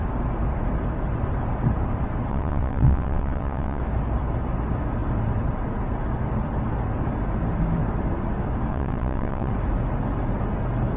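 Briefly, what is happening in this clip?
Car driving at freeway speed: steady road and tyre noise.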